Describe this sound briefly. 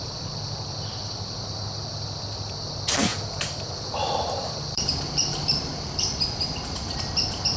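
Steady high-pitched drone of insects.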